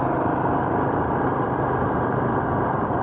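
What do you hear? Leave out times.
Royal Enfield Himalayan motorcycle's single-cylinder engine running steadily under way.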